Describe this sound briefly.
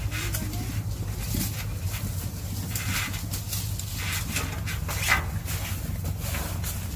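Apple tree leaves and branches rustling, with scattered short snaps and clicks, as gala apples are picked by hand from a ladder, over a steady low rumble.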